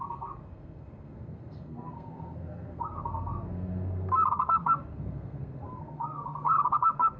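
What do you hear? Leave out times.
Zebra doves cooing.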